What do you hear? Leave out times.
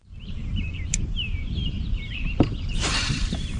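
Songbirds chirping and calling over a steady low rumble.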